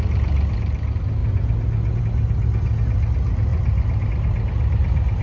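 Diesel engine of an abra, a small wooden water taxi, running steadily with a low drone and a fast, even knock.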